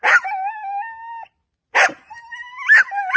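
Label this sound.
puppy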